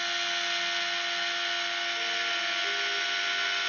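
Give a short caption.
Desktop CNC milling machine running continuously, its spindle turning a small cutter that mills contours into a white plastic sheet, with a steady whine over a high hiss of cutting. Underneath.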